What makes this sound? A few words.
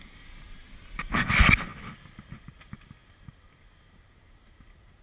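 jeep engine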